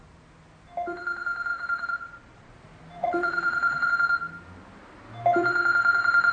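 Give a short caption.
Smartphone alarm ringing.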